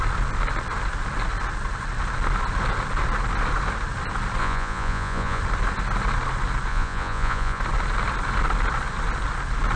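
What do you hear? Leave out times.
A car driving slowly on a gravel road, heard from inside: a steady mix of engine hum and tyre-on-gravel noise.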